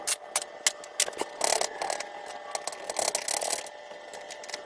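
Small glass bowls and a glass clinking and scraping as measured dry seasonings are tipped together and stirred: a brief louder bump right at the start, then a run of faint light ticks with faint glass ringing.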